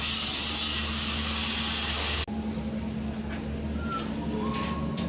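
Construction-site noise: a steady loud hiss from site equipment cuts off abruptly about halfway through. Quieter site noise follows, with a few light clicks and short faint chirps.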